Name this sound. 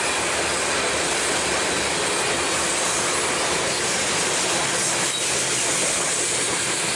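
freight train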